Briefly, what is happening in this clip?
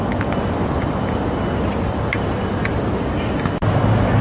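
Steady high-pitched insect chorus.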